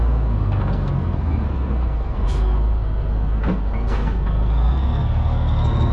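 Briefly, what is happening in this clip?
Caterpillar diesel engine of a Peterbilt 362 cabover truck running at low speed as it creeps forward, its note shifting a few times.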